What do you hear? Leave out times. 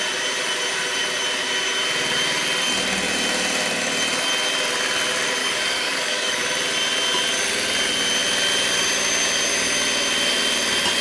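Electric mixer motor running steadily as it beats cake batter, with a steady high whine over the whirr of the beaters.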